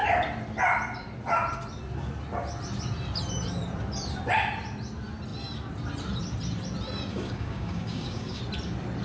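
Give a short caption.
A dog barking in short, sharp barks, about a dozen.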